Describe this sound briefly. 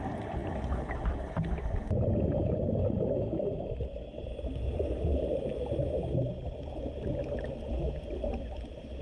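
Underwater sound of scuba diving: a muffled low rush and gurgle of regulator breathing and exhaled bubbles, swelling and fading irregularly with the breaths.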